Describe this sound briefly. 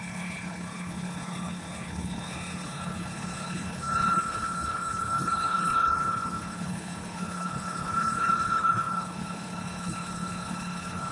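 IHI Dynajet 2.6 micro gas turbine generator spooling up.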